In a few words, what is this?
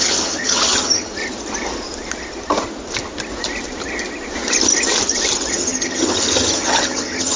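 hand smearing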